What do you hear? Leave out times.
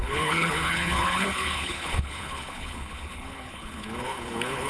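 KTM 125 two-stroke dirt bike engine revving hard, its pitch climbing and dropping over and over as the rider works through the gears.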